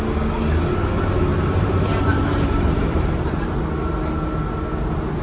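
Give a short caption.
Cummins ISCe 8.3-litre diesel and ZF Ecomat five-speed automatic gearbox of a Transbus ALX400 Trident bus, heard from inside the passenger saloon while driving.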